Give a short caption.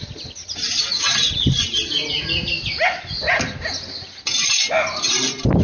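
Outdoor ambience with faint scattered bird chirps.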